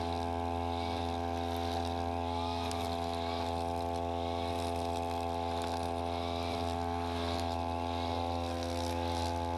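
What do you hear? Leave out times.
Brush cutter's small engine running at a steady, unchanging speed while trimming grass.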